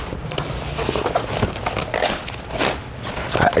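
A drywall sander's carry bag being handled as its pockets are opened and checked: faint rustling with a few short crinkly scrapes.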